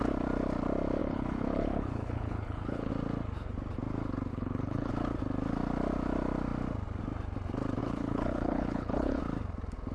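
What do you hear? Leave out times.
2022 Yamaha YZ450F's 450cc single-cylinder four-stroke engine, heard on board, revving up and down with the throttle as the dirt bike rides a rough trail. Brief knocks and clatter come in over the bumps.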